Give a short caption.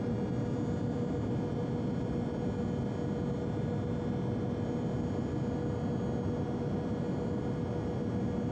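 Learjet business jet cabin in flight: a steady drone of engine and air noise with a constant hum, unchanging throughout.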